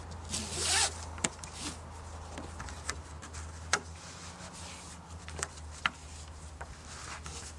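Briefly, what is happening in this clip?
Nylon strap webbing pulled through a buckle and wrapped around a roof-rack crossbar: repeated swishing and rubbing with scattered sharp clicks.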